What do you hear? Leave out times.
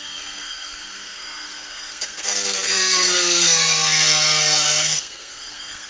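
Dremel 300 rotary tool running at its lowest speed with a cutoff wheel, cutting through brass sheet in repeated passes. Each pass adds a loud grinding hiss and drags the motor's whine down in pitch, and the pitch rises back when the wheel comes off the metal.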